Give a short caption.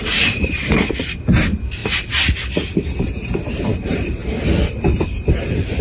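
Hands pressing, patting and rubbing a ball of cracker dough on a floured counter.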